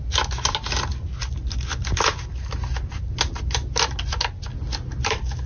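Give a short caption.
A paper towel rubbing and scrubbing over the plastic keys and case of a Panasonic 850 calculator.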